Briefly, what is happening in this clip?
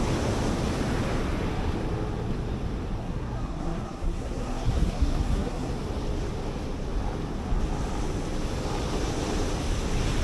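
Surf breaking on a sandy beach, a steady wash of waves that swells and eases, with wind buffeting the microphone.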